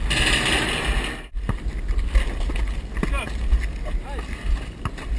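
Wind buffeting a head-mounted action camera's microphone outdoors, as a steady low rumble. It swells into a louder rush for about a second and then cuts out for an instant just before one and a half seconds in. Scattered light knocks and faint distant voices run under it.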